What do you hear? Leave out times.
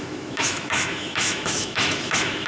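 Chalk writing on a chalkboard.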